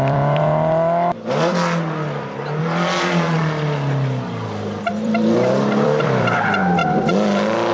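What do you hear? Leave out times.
Rally cars, a BMW E30 3 Series and a Mercedes 190E, driven hard on the stage. The engine pitch climbs under full throttle and drops at each gear change, with off-throttle dips into corners and several long rising pulls.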